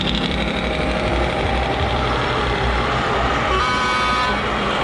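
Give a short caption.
Scale RC trucks driving past with a steady low simulated truck-engine rumble.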